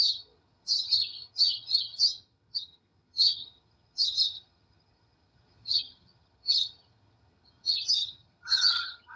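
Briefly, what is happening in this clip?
Small birds chirping: many quick high chirps in a steady stream.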